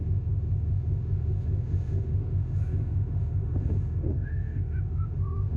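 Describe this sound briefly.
Steady low rumble of a ship under way, heard from its open deck.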